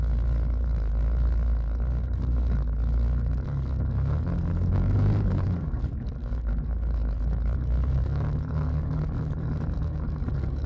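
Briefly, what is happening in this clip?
Quad bike (ATV) engine heard from on board, running steadily under load and revving up and easing off several times.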